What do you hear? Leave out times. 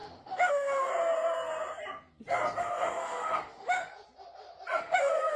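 Small dog howling: four long, wavering howls in a row with short breaks between them.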